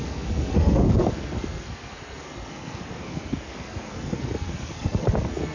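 Gusty wind blowing across a phone microphone, with a strong buffeting gust about half a second in and shorter ones near the end, over a steady rush of wind.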